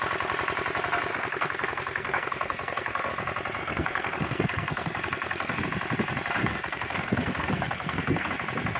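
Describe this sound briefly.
Small engine of a homemade walk-behind power cultivator running steadily with a rapid, even beat while its tines work the soil.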